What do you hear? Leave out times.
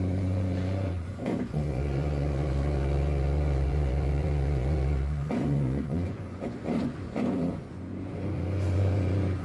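Heavy truck's diesel engine running under load, heard from inside the cab.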